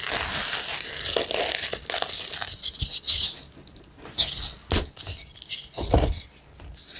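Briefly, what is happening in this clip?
Hands crushing dyed gym chalk blocks in loose chalk powder: a dry, crackly crumbling with sharp snaps here and there as pieces break apart.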